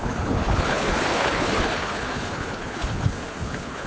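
Rushing and breaking waves around a sailing yacht under way in strong gusty wind, with wind buffeting the microphone as a low rumble. The rush of water swells to a peak about one and a half seconds in, then eases.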